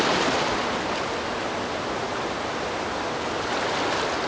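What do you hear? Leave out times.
Gentle lagoon waves washing against the shore over a steady rush, with a few brief louder swells, two of them stronger than the rest.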